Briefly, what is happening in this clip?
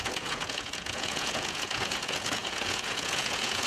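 Heavy rain pelting the roof and windshield of a vehicle, heard from inside the car as a steady downpour peppered with sharp ticks of individual drops.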